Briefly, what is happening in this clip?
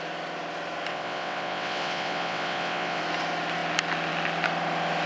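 A John Deere tractor with a rear-mounted flail verge mower running.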